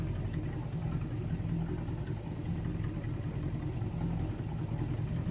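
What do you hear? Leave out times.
Boat engine running steadily, a low even drone.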